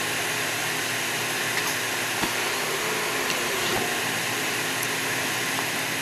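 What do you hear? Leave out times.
Steady mechanical hum and hiss inside a stopped off-road vehicle's cabin, its engine idling and air-conditioning fan blowing, with a couple of faint ticks.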